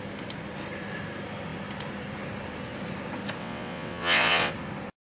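Computer mouse clicking: a few single clicks spaced about a second and a half apart, then a quick run of louder clicks about four seconds in.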